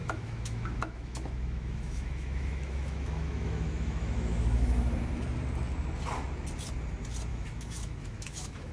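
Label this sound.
traffic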